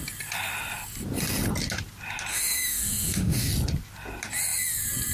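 Handheld 3D pen running faintly, its filament-feed motor driving out hot plastic as it draws, with a few sharp soft clicks.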